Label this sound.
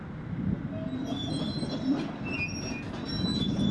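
excavator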